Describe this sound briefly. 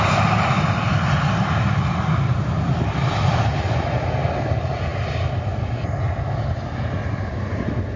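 Twin-engine narrowbody jet airliner's engines at takeoff power on the takeoff roll and lift-off.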